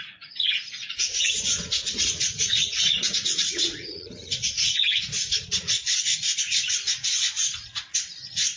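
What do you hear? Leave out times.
Budgerigars chirping and squawking rapidly and almost without a break.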